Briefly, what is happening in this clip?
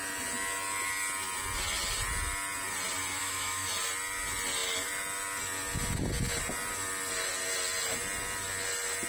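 Electric hair clipper running with a steady hum as it cuts a doll's hair. Several dull knocks sound over it.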